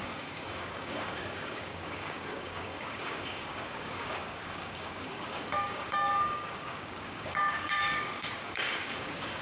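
Hammer blows on a Toyota 1KR engine's steel crankshaft: about six sharp metallic strikes, each ringing briefly, starting a little past halfway. They knock off a main bearing shell that seized onto the crankshaft journal.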